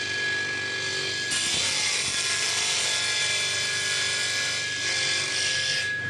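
Table saw running with a steady whine while its blade cuts a kerf along a thin wooden board. The cutting is loudest from about a second in and drops away about six seconds in.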